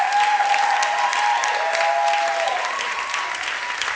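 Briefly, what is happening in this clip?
A theatre audience applauding.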